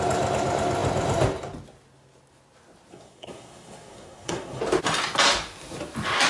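Singer Heavy Duty electric sewing machine stitching through a denim vest at a steady fast rate, stopping about a second in. After a short pause come a few sharp rustles and knocks as the heavy vest is shifted and pulled around the machine.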